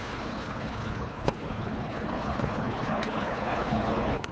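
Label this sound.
tennis racket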